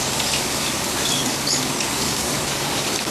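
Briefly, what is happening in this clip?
Steady hiss, with a few faint clicks scattered through it.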